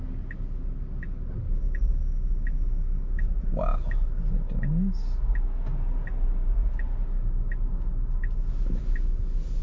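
Tesla Model Y turn-signal indicator ticking in even, steady clicks, roughly one every three-quarters of a second, over the low hum of the car's cabin as it waits at a light to turn right.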